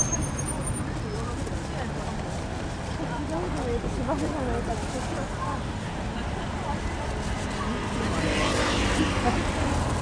Sanjo Ohashi - Sanjo Ohashi - No Ceremony
When I pressed stop on my recorder for the last time nothing special happened. I’m not sure what I was expecting to happen, but I felt like I had just finished something significant and there was no one to congratulate or celebrate with me; All the passers-by carried on as normal and pay no attention to me, and I still had to find a place to sleep that night. This reminded me of why I decided to walk and record the Tōkaidō in the first place: over the years this historic road is disappearing in chunks, and when these chunks vanish they do so suddenly and without any ceremony – just paved over as if what was being covered never meant anything at all.